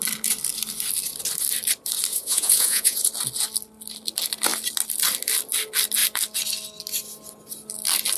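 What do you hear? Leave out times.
Sandpaper rubbed briskly back and forth over an old wooden tenon-saw handle, taking off the old varnish and sealant. Two long runs of rapid, even strokes come with a short break between them.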